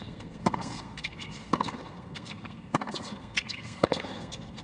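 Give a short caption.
Tennis rally on a hard court: the ball is struck back and forth by rackets.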